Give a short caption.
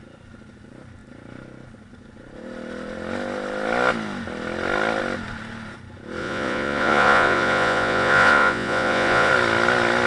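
Stomp KZR 140cc pit bike's four-stroke single-cylinder engine revving up and down while being ridden over a rough trail, with knocks and clatter from the bike bouncing over bumps.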